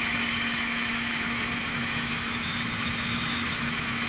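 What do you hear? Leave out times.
Personal watercraft (jet ski) engine running steadily while cruising, a steady drone under a broad hiss.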